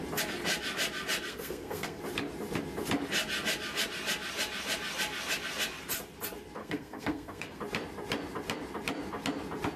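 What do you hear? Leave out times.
Power hammer striking a red-hot steel canister of scrap metal in a rapid, steady rhythm of blows, forging the packed scrap into a solid billet.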